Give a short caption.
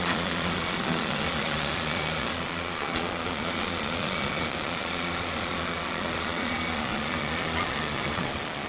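Diesel engine of a Volvo A25 articulated dump truck running steadily as the loaded hauler drives slowly.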